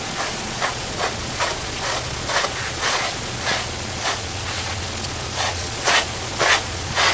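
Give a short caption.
Brush strokes through a Siamese cat's fur.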